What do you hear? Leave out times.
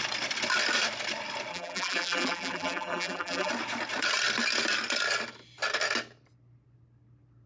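Washmatic toy washing machine running: its small electric motor hums as the drum turns, with a dense clatter of clicks as a cookie tumbles inside.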